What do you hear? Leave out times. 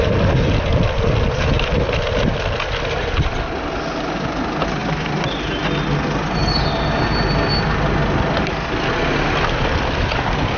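Ride noise from a Brompton folding bike in city traffic: a steady rumble of tyres on tarmac and wind on the microphone, with a constant hum.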